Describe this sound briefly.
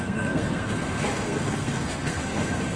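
A double-stack container freight train rolling past, its wheels rumbling steadily on the rails.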